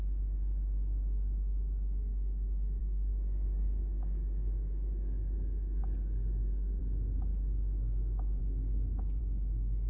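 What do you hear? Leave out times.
Steady low rumbling drone.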